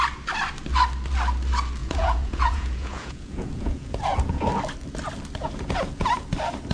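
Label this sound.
spatula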